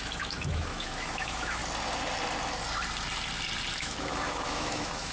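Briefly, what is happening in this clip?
Water from a kitchen tap running and splashing into a pot of chicken feet in the sink.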